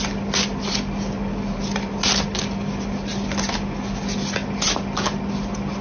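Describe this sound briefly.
A deck of oracle cards being shuffled by hand: scattered, irregular soft riffles and card clicks over a steady low hum.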